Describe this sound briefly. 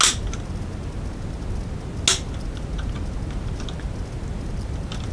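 Sharp clicks and taps of a Seagate Central network drive's plastic casing being handled and worked open.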